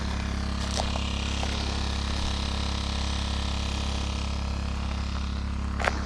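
Small petrol-engine water pump running steadily, pushing water from a tank into drip-irrigation lines. A few footsteps crunch on stony ground near the end.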